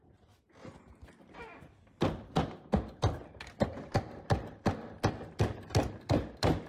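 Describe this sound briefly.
Knocks and clacks of wood and metal from handling a Chinese leather shoe patcher and its tight-fitting wooden table.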